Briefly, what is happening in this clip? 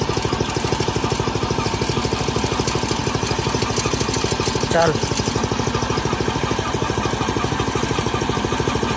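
Small 7 HP petrol engine of a handmade mini tractor running steadily, with a fine, even rhythm.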